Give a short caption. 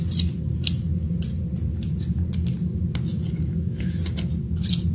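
Trading card packs and cards being handled, with short scattered snips, clicks and rustles over a steady low hum.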